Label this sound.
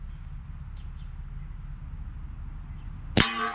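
air rifle shot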